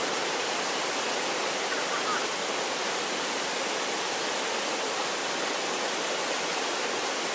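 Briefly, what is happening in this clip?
A waterfall in high flow.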